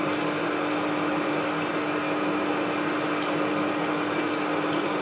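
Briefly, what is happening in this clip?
Electric meat grinder running steadily, its motor humming at one even pitch while the auger forces meat through the grinding plate, with faint scattered crackles.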